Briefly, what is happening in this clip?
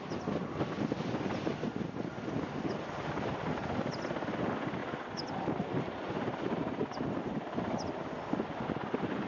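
Sikorsky S-92 helicopter lifting off into a hover and climbing.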